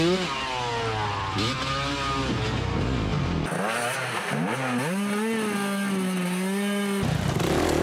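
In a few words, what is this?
dirt bike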